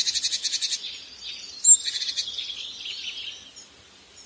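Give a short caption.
Songbirds chirping and whistling in short, high, gliding notes.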